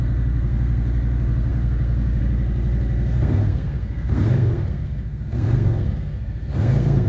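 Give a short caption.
Harley-Davidson Milwaukee-Eight V-twin idling steadily.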